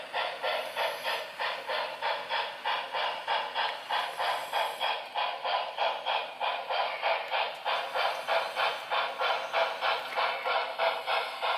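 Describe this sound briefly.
Model steam locomotive's sound decoder chuffing in a quick, steady rhythm through its small onboard speaker as the engine hauls a train.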